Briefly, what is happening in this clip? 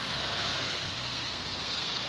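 Steady rain falling.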